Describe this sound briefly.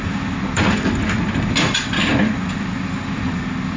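33-tonne JCB excavator's diesel engine running steadily while its mounted Fractum 100 rock-breaking tool works a diabase boulder. Three short, sharp bursts.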